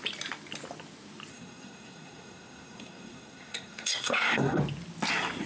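A metal fork clinking and scraping in a foil tray of food. There are light clicks at first, then two louder bursts of clatter near the end.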